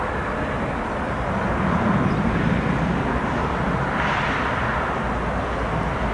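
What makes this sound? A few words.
airliner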